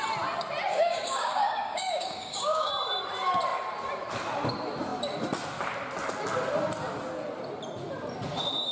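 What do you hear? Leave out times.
Overlapping voices of players and spectators talking and calling out in a large, echoing sports hall, with volleyballs bouncing on the floor. A whistle sounds briefly a few times.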